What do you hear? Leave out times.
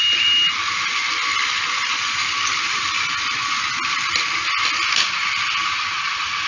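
Battery-powered Thomas & Friends toy trains whirring steadily as their motors drive them along plastic track.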